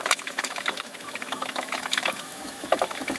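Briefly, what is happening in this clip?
A shovel and stall scraper scraping and scooping wet hay and manure off rubber stall mats.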